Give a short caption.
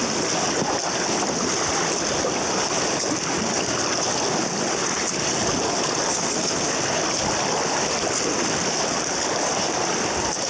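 Rushing water of river rapids around a raft, a steady churning noise.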